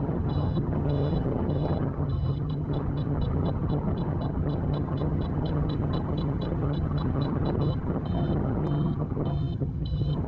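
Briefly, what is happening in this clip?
Wind rushing over the microphone of a paraglider in flight.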